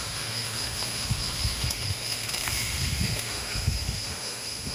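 An insect chirping steadily at about four or five pulses a second, with irregular low thumps underneath.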